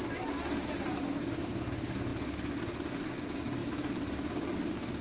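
US Coast Guard MH-60 Jayhawk helicopter hovering close overhead: a loud, steady drone of rotor blades and turbine engines with an even low throb.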